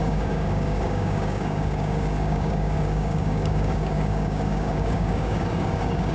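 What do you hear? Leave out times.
Citroën 2CV's 602 cc air-cooled flat-twin engine pulling the car along, heard from inside the cabin, with no untoward noises.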